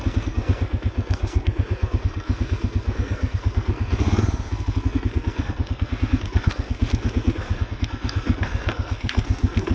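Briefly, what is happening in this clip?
A motor vehicle's engine running on a climb attempt.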